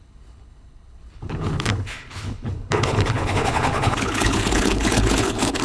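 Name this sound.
file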